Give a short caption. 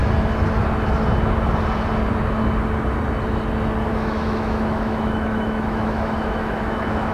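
Airbus A321-200 jet airliner arriving to land.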